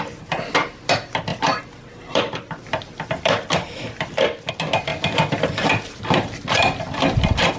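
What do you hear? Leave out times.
Phillips screwdriver turning out the screws of a Dell Precision T5600 CPU heatsink: a continuous run of irregular scraping clicks as the screws are backed out.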